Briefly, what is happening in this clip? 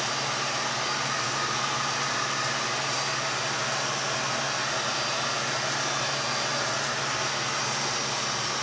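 Electric heat gun running steadily, blowing hot air over wet acrylic pour paint on a canvas.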